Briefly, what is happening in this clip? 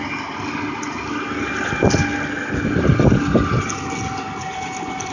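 A GMC General cotton module truck running while it loads a round cotton module.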